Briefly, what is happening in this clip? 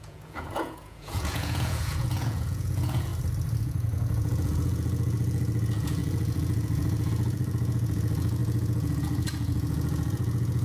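Small single-cylinder 70cc motorcycle engine being started.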